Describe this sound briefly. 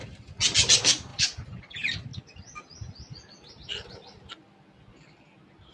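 A flock of budgerigars chirping in short high notes, with a few loud bursts of wing flutter and sharp clicks in between.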